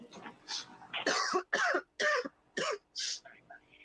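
A person coughing several times in a row, short hacking coughs about half a second apart.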